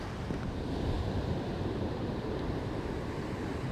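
Ocean surf breaking and washing over a lava-rock shoreline, a steady rushing noise, with wind buffeting the microphone.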